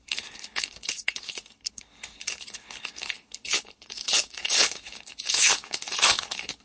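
Foil Pokémon booster-pack wrapper being torn open and crinkled by hand: irregular rips and rustles, loudest about four and a half to six and a half seconds in, stopping just before the end.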